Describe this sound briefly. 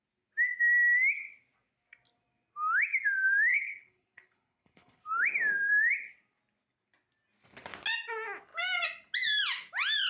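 Indian ringneck parrot whistling: three separate clear whistles that swoop up and down.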